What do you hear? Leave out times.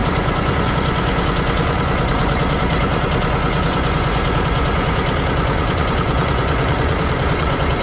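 John Deere 830's two-cylinder diesel engine running steadily at low speed with an even, rapid beat.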